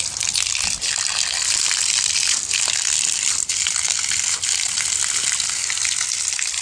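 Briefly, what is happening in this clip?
Water from a garden hose pouring steadily onto a muddy puddle, with a constant splashing hiss and many small irregular splatters.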